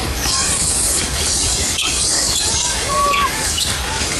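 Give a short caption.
Macaques feeding in a group, giving several short, faint arched squeaking calls. A few sharp clicks and rustles run under the calls.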